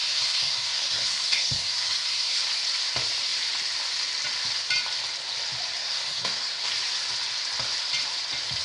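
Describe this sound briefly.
Pork ribs sizzling steadily in hot oil in a kazan while a spatula stirs them, with soft knocks and scrapes of the spatula against the pot now and then.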